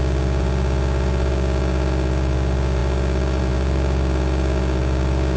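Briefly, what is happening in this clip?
An engine idling steadily, a low, even hum that holds the same pitch.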